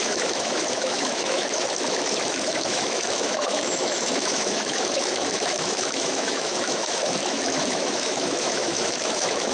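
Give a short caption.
Shallow rocky creek running steadily over stones, broken by a few brief splashes and knocks as the creek bed is worked by hand and tool.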